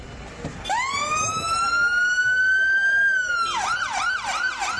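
Emergency vehicle siren sounding a long rising wail, then switching to a fast yelp of about three sweeps a second near the end.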